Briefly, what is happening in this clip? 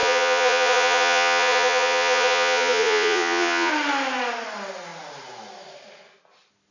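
Compact trim router running at full speed under a router table while an MDF board is fed across its bit, giving a steady high whine.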